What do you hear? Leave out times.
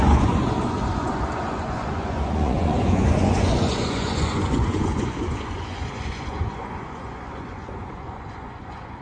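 Cars driving over the level crossing on a wet road, with tyre noise on the wet surface.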